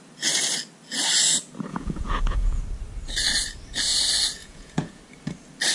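Aerosol carburetor cleaner sprayed through a thin extension straw in about five short hissing bursts, each under a second, jetting into a jet ski carburetor's fuel inlet to flush dirt from the passages. A low rumble sounds between the bursts around the middle.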